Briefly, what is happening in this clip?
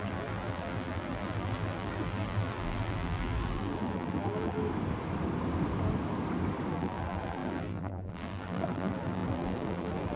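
Shallow rocky river rushing steadily over stones.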